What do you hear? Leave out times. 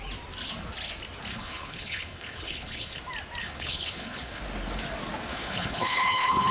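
Birds chirping over a faint city background.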